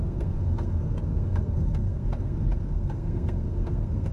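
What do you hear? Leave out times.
Car's turn-signal indicator ticking steadily in the cabin, the left indicator set for a left turn at an intersection.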